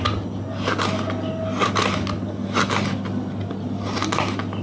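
Kitchen knife slicing a large green chili on a plastic cutting board: short crisp cuts, each ending in a knock of the blade on the board, about one a second.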